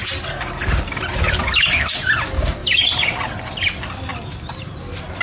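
A flock of budgerigars chirping and chattering in clusters of short, quickly rising and falling calls, with some wing flapping.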